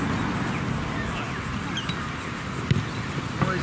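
One sharp thud about three seconds in, typical of a boot striking an Australian rules football in a kick, over a low steady outdoor background.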